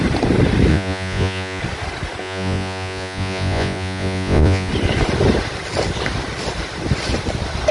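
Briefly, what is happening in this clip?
Footsteps and rustling through moss and low shrubs on a forest floor, with wind rumbling on the phone's microphone.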